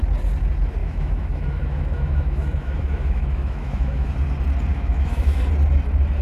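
Steady low background rumble, with no clear rhythm or pitch; a faint short hiss comes about five and a half seconds in.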